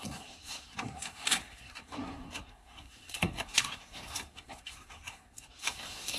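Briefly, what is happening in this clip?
Light clips being worked loose by hand inside a light opening in a truck's cab panel: faint, irregular clicks and rubbing.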